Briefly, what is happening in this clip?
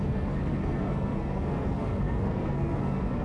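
A vehicle driving steadily along a highway: even road and tyre noise with a steady low engine hum.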